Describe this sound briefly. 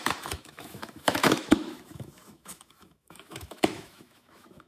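A cardboard shipping box is opened by hand in a series of rustling, scraping bursts: packing tape tearing and cardboard flaps handled.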